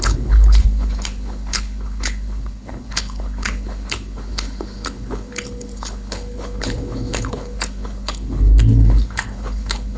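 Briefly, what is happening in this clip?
Close-miked chewing and biting of a meal of rice and curry, with many sharp mouth clicks and smacks and some crunching.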